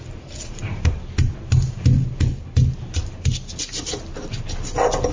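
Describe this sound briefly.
Stone pestle (ulekan) pounding and grinding fresh spices (shallots, garlic, chillies) in a stone mortar (cobek): repeated, irregular knocks of stone on stone with scraping strokes between them.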